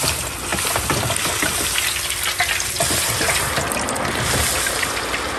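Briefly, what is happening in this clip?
Raw hand-cut potato fries going into the hot oil of an electric deep fryer in a wire basket.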